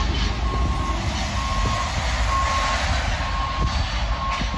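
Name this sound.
backup alarm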